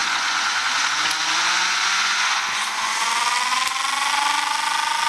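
Small electric motor whirring as it spins the CD disc of a homemade Voss electrostatic generator, with a buzzing rattle of the thin wire brushes and combs bouncing against the disc. It starts abruptly, and its whine climbs slowly in pitch as the motor speeds up.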